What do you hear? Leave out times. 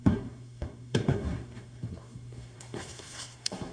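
Scattered wooden knocks and clicks as a hand grips and turns the turned wooden side handle of a small painted cabinet.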